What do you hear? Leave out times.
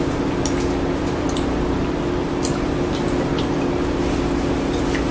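Cutlery clinking against plates and dishes at a meal: scattered light clicks.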